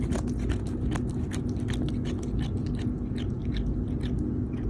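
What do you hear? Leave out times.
Cat biting and chewing a crisp romaine lettuce leaf.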